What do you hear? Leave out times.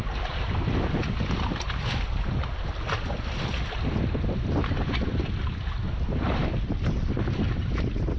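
Wind buffeting the microphone with a steady low rumble, over waves splashing against the side of a small fishing boat at sea.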